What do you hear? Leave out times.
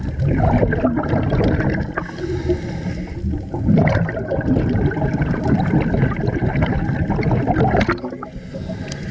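Scuba diver's breathing heard underwater: exhaled bubbles rumbling and gurgling out of the regulator in repeated surges, with short dips between breaths.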